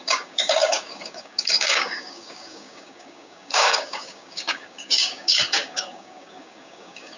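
Metal arthroscopy instruments clicking and clinking as they are handled: a few light clicks near the start, one sharp clack about three and a half seconds in, and another cluster of clicks a second or two later.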